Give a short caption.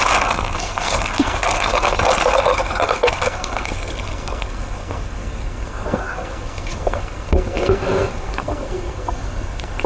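Oreo milk tea slurped up through plastic straws.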